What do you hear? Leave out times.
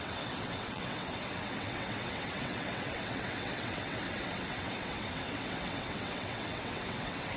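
Night insects keep up a steady high-pitched chirring.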